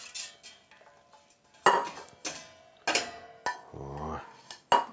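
Several metal clanks and knocks as a wire-mesh basket insert is lifted out of a stainless steel stockpot and set down in a metal bowl, some strikes ringing briefly.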